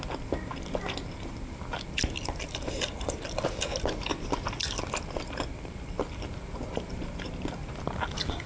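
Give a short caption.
A person chewing wontons with chicken-cartilage filling from a spicy soup: close wet mouth sounds with many sharp, irregular clicks.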